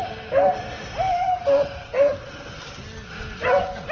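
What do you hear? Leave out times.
Beagles baying in short, repeated yelps, several dogs calling over one another as the pack gives voice on a rabbit's trail.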